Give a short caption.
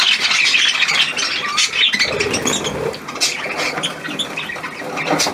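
A flock of budgerigars chattering and squawking, many birds calling at once in a dense, unbroken warble.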